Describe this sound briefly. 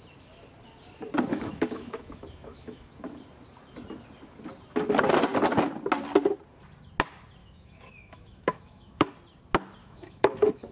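Bush knife chopping into green bamboo poles.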